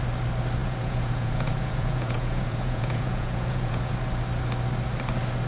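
Scattered clicks from a computer mouse and keyboard, about seven, starting about a second in, over a steady low electrical hum.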